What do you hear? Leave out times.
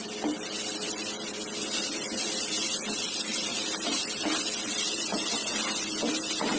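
Chopped onions sizzling steadily in hot oil in a frying pan as they fry towards golden brown, with scattered light scrapes and taps of a spatula stirring them.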